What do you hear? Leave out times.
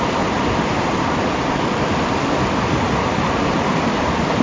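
Creek water rushing steadily over rocky riffles and small ledge falls.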